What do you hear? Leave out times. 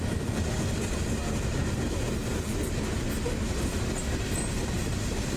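Freight cars of a passing train rolling by close to the track: a steady, loud noise of steel wheels running on the rails.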